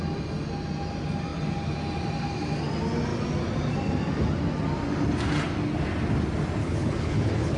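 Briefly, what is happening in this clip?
Copenhagen S-train, an electric commuter train, accelerating: the whine of its traction motors climbs in pitch over a steady rumble.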